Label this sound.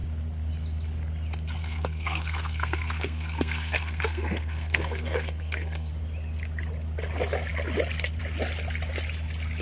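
water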